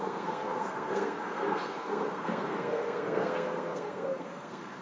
Deer rut - Brame Cerf
OKM II binaural capsules
ZoomH5
Senheiser MKE600
cerfs, animals, ambient, deer, field-recording, nature